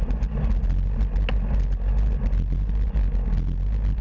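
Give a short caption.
Wind rushing over the microphone of a camera on a moving bicycle: a loud, steady low rumble.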